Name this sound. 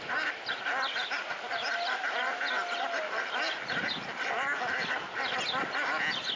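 duck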